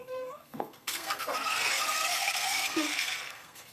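Remote-control toy car's small electric motor and gears running as it drives off. The sound starts suddenly about a second in, holds steady, and fades near the end.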